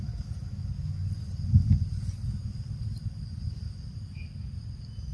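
Steady high-pitched insect chorus, several thin unbroken tones, over a low rumble, with a brief louder low thump about one and a half seconds in.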